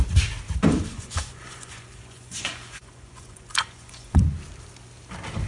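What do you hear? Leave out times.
Cast-iron South Bend lathe apron parts clinking and knocking as they are handled, with a few single sharp metal knocks.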